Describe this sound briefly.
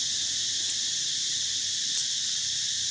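Steady, loud high-pitched drone of a forest insect chorus.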